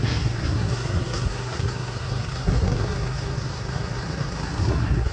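Small motorcycle engines running steadily at riding speed, with wind and road noise.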